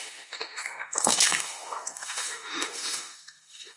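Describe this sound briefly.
A person chewing and biting into corn dogs.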